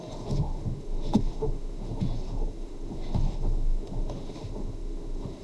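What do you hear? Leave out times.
Muffled knocks, bumps and water slapping against a fishing kayak's hull while a fish is fought and reeled in.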